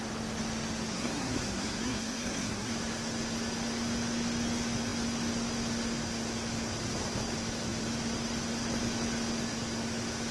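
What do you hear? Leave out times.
RC park flyer's electric motor and propeller heard from on board in flight: a steady drone over rushing air.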